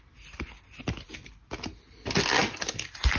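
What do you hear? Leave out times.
Trading card pack wrappers being torn open and crinkled, with the cards handled.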